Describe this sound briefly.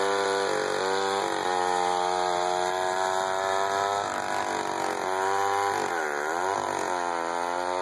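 A 1957 David Bradley two-stroke chainsaw running at high revs as it rips a large log lengthwise. Its pitch dips sharply and picks back up several times as the engine bogs under load in the cut.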